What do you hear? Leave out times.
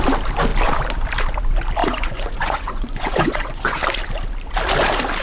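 Water splashing in irregular bursts as a hooked black bass thrashes at the surface.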